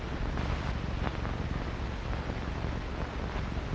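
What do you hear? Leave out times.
Steady hiss and low hum of an old film soundtrack.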